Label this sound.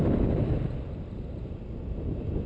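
wind noise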